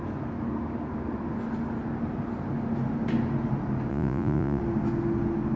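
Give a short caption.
Steady electrical hum of a CAF-built tram standing at the platform with its onboard equipment running, over a light background noise.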